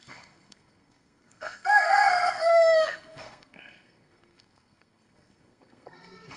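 A rooster crowing once, loud, for about a second and a half starting about one and a half seconds in, the call ending on a falling note. A fainter call follows near the end.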